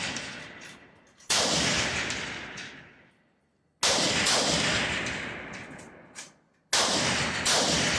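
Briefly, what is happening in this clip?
Rifle shots fired one at a time along a high-power rifle match firing line.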